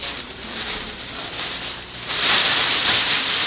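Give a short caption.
White plastic sack rustling and crinkling in uneven bursts as it is ruffled.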